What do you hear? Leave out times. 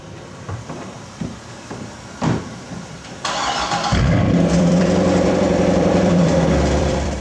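A car door thumps shut.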